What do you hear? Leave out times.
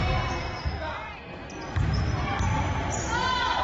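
Live basketball game sound in a gym: a basketball bouncing on the hardwood floor amid spectators' voices and shouts, in bouts that change abruptly from clip to clip.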